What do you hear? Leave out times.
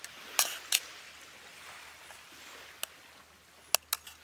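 Camp cookware and utensils being handled: scattered clinks and knocks, some ringing briefly.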